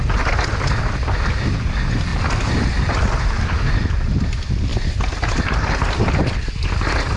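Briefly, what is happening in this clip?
Mountain bike riding fast downhill over loose dirt and rocks: tyres crunching and skidding, the bike rattling over bumps, under heavy wind buffeting on the camera microphone.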